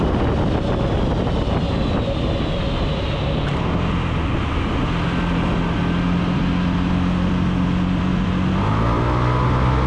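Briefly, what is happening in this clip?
Wind rushing over the microphone on a Yamaha SMAX 155 scooter at speed, with its single-cylinder engine running as a steady note underneath.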